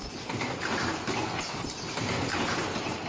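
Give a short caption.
Automatic disposable flat face mask production line running: the mask-body machine and earloop welding stations clacking and clattering repeatedly over a steady machine hum.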